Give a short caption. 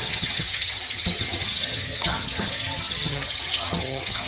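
Red chillies, bird's-eye chillies, shallots, garlic and tomato frying in hot oil in a wok: a steady sizzle with many small crackling pops.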